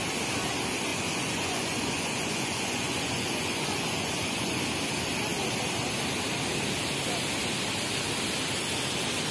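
Gundichaghagi waterfall rushing over rock ledges into a pool: a steady, loud hiss of falling water.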